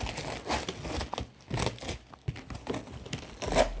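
Packing tape and plastic wrap being torn and peeled off a cardboard box, crinkling and rustling in irregular bursts.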